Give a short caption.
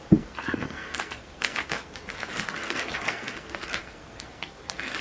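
Rustling and light clicking of gift wrapping being handled.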